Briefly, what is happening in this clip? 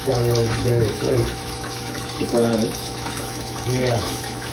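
Indistinct voices talking in short phrases over a steady low hum.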